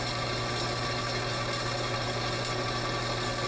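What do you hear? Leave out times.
Benchtop drill press running with a steady hum, its bit drilling into a flat metal bar.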